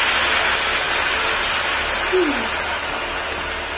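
Snails sizzling in a hot wok over a wood fire as liquid is poured onto them: a steady, loud hiss that slowly dies down.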